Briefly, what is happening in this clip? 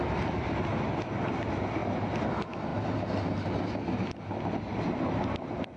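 CSX coal train, mostly empty coal cars, rolling past close by: a steady rumble of steel wheels on the rails.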